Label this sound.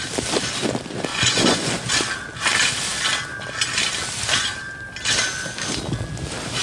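rake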